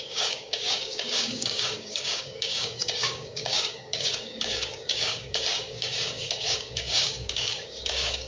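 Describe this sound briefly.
Julienne peeler scraping down a raw carrot in quick, repeated rasping strokes, cutting it into thin strips, with a few brief pauses.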